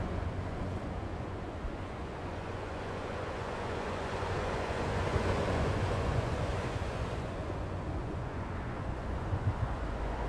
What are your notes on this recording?
Sound of the waves, At the seaside, Standing on the embankment, Traffic Sound, Zoom H6 XY +Rode NT4